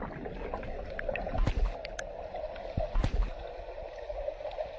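Water heard through a submerged camera: steady muffled rushing with bubbles gurgling, broken by two sharp knocks about one and a half and three seconds in.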